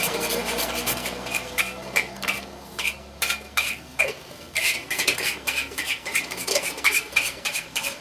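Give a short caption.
Metal spatula scraping and clanking against a wok while mee goreng mamak is stir-fried: rapid ringing metal strikes throughout.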